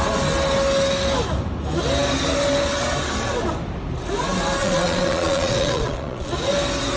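Vanye UV flatbed printer's print carriage moving back and forth, its whine rising, holding and falling with each pass about every two seconds, over a steady hiss.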